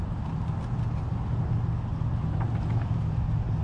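Wind buffeting the microphone: a steady low rumble, with a few faint clicks about two and a half seconds in.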